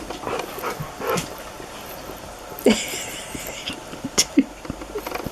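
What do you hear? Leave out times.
Husky making short fussing vocal sounds at a treat held to its nose.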